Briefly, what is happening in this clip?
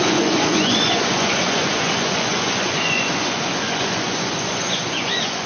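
Rainforest ambience: a steady hiss of background noise with scattered bird chirps.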